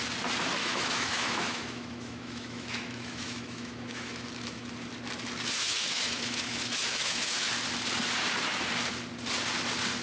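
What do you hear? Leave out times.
Tissue paper crinkling and rustling in repeated bursts as it is handled and stuffed into gift bags, over a steady low hum.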